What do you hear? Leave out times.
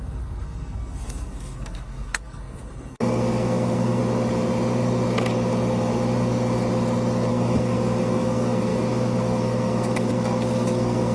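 Engine idling: a low, steady rumble with scattered sharp clicks.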